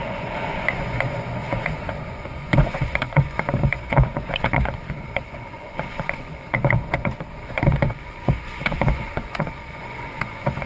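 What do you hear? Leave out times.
BMW F650GS Dakar single-cylinder motorcycle riding a rough, stony dirt track, heard from a camera mounted on the bike. A steady running noise is broken by frequent sharp knocks and rattles as the bike jolts over stones and ruts.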